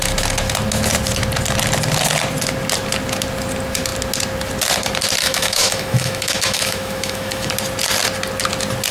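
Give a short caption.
Plastic mirror-block cube (irregular 3x3x3 Rubik's-type puzzle) being turned by hand during a solve: quick, irregular clicks and clacks of its layers turning and snapping into place, in flurries with short pauses between them.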